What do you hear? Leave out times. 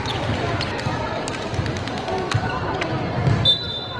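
Sounds of a youth basketball game in a gymnasium: a ball bouncing on the hardwood and shoes on the court, with players and coaches calling out.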